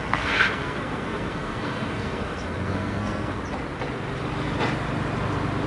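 A steady low rumble of distant traffic, with a brief higher-pitched sound under half a second in and a few faint bird chirps.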